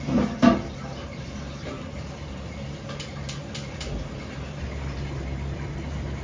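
Water running from a hose into a large aluminium stockpot as it is filled, with a brief knock about half a second in and a few light clicks a little later.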